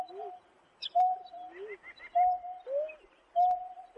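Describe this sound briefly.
Greater painted-snipe calling its flock.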